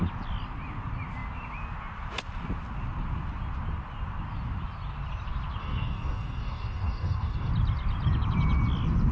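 A golf wedge striking a ball out of damp rough: one sharp click about two seconds in. A steady low rumble of wind on the microphone runs underneath.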